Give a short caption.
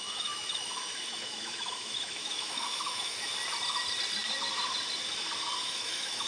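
Rainforest ambience: a steady chorus of insects with a regularly pulsing high trill, and birds calling with short repeated notes throughout.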